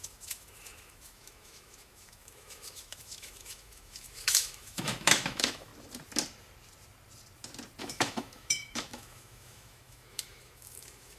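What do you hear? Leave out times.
Scattered rustling and clicking as electrical cable and its stripped plastic sheathing are handled on a workbench.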